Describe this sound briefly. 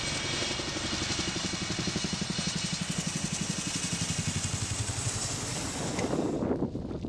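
CH-47 Chinook tandem-rotor helicopter at close range.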